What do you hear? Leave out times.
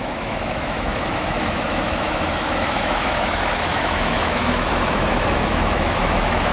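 A GWR Turbo (Class 165/166) diesel multiple unit running past at close range, its underfloor diesel engines giving a steady low rumble that slowly grows louder as the carriages go by.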